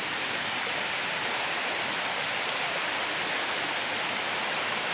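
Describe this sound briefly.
Water pouring over a concrete check dam (sabo dam) into the pool below: a steady, even rush.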